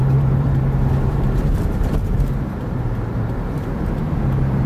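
Car interior at highway speed: steady engine drone and tyre and road rumble, with a constant low hum.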